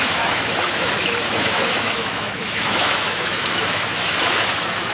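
Harbour water lapping against a stone shore, a steady wash of noise, with wind on the microphone.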